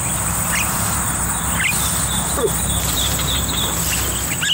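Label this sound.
myna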